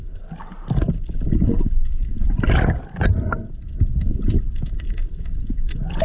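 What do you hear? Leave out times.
Water bubbling and sloshing around a diving camera's microphone.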